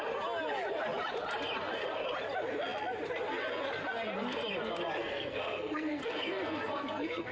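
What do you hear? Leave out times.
Chatter of several people talking at once, overlapping voices at a steady level.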